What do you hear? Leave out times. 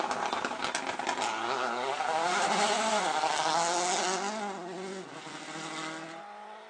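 Citroën C4 WRC rally car's turbocharged 2.0-litre four-cylinder engine revving hard on gravel, its pitch climbing and dropping again and again through gear changes and lifts.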